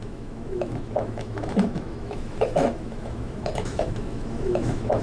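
Short, irregular choking and gasping sounds from a person foaming at the mouth, a dozen or more in quick succession, over a low steady hum.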